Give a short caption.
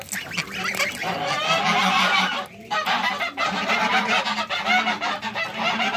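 Domestic geese and ducks calling over one another in a steady chorus of honks.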